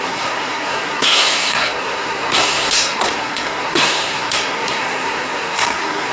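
Handling noise: several short swishes and light clicks, with the sharpest knock about five and a half seconds in.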